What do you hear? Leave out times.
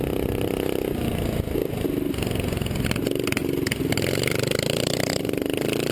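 Small mini-bike engine running hard under race throttle, heard from the rider's helmet camera, easing off briefly several times and coming back up, with a rushing noise on top.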